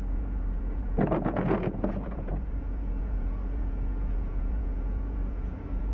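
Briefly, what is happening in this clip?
Chevrolet Silverado cab with the engine idling and a steady warning chime sounding while the driver's door is open.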